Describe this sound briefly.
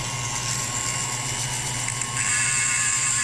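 Foredom flex-shaft rotary tool running steadily with a small abrasive point.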